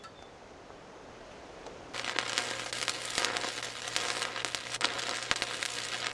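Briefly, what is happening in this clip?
Stick (arc) welder crackling and sizzling as beads are run on steel plate.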